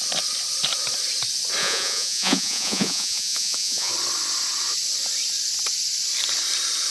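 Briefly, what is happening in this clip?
Steady high insect drone.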